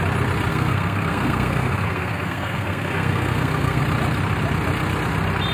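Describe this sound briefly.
Diesel engine of an Escorts Hydra mobile crane idling steadily.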